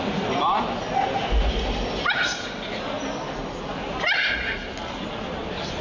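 A dog giving three short high-pitched yips, each rising in pitch: a faint one about a second in, then louder ones at about two and four seconds.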